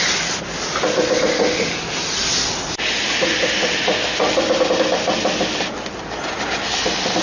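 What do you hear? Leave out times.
Paper towel rubbing oil into a wooden bowl spinning on a wood lathe: a steady rubbing hiss.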